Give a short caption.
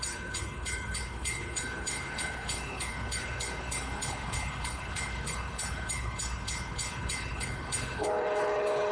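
Approaching freight train led by GE AC4400CW diesel locomotives, the engines running with a steady rumble.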